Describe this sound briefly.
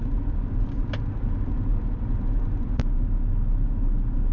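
A car driving along a road: a steady low rumble of engine and tyre noise.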